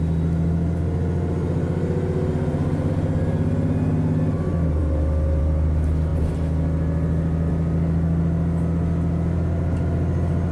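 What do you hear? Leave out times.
Diesel engine of a VDL DB300 double-decker bus pulling hard under acceleration, heard from inside the saloon, with its Voith four-speed automatic gearbox. The bus is running in limp mode.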